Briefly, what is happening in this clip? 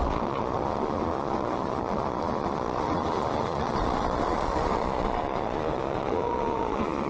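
Shallow mountain river running over gravel and stones: a steady rushing of water.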